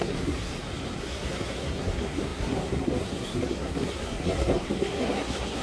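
Choppy sea waves breaking and splashing, with strong wind buffeting the microphone as a low, uneven rumble.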